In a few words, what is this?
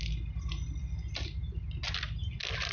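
footsteps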